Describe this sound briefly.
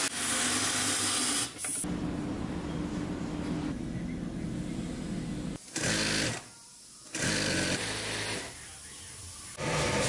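Electric cloth-cutting machines slicing through stacked denim and an industrial sewing machine running, one after another.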